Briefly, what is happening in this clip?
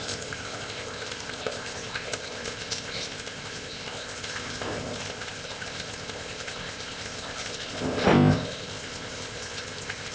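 Steady trickle of running water.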